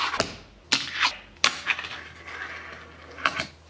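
Fingerboard trick on a tabletop ledge: a series of sharp clacks as the small board pops, flips and lands, with a faint scraping grind along the ledge in the middle and two more clacks near the end.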